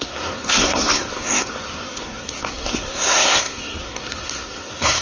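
Irregular clicks, knocks and short rustles from hands-on work on a bush shelter frame, the sharpest knocks about half a second in.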